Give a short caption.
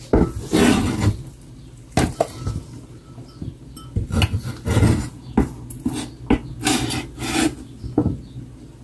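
A kitchen knife blade scraping chopped green onions across a wooden cutting board into a small ceramic bowl, with sharp knocks of blade and bowl on the board.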